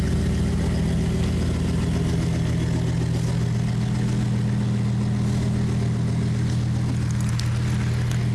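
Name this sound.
truck engine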